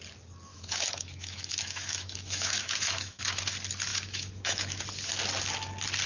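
Paper rustling and crinkling close to a microphone in irregular crackles, starting about half a second in, over a steady low electrical hum.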